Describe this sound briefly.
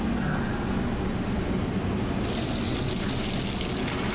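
Electric drum-type drain-cleaning machine running steadily, its motor humming as the cable turns in a grease-clogged floor drain line.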